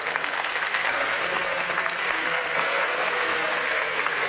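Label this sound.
crowd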